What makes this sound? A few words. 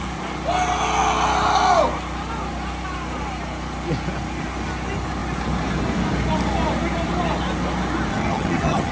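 motor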